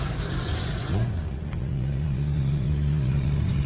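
Car engine at a car show blipping the throttle about a second in, then running with a steady exhaust note that grows slightly louder.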